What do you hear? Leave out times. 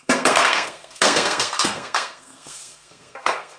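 Scattered clicks and knocks of small metal and plastic parts of a car's automatic gear selector mechanism being handled and fitted together.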